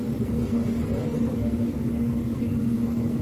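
Steady drone of a ventilation fan: a constant low hum with one strong tone.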